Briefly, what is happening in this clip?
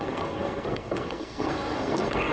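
Plastic zip ties rustling against the coils of a GM door hinge spring as they are threaded through by hand.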